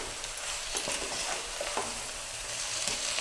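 Noodles and vegetables being stirred and tossed with a cooking utensil in a pot on the stove. There are scattered short scrapes and clicks of the utensil against the pot, over a light sizzle and a low steady hum.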